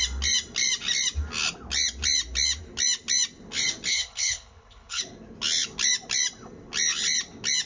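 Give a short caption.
Conures screeching.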